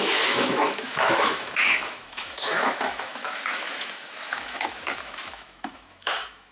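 Cardboard shipping box being unpacked by hand: flaps and packaging rustling and knocking as a boxed item is pulled out, thinning out with one sharp knock near the end.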